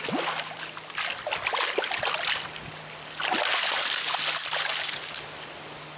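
Splashing and sloshing in shallow river water as a hooked bowfin thrashes and a landing net is scooped under it, with the biggest burst of splashing lasting about a second and a half, some three and a half seconds in.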